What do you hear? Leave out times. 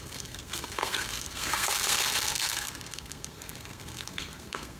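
Packaging being crinkled and torn open by hand, in several spells with scattered small clicks.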